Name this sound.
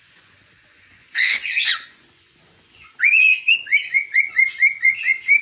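cockatiel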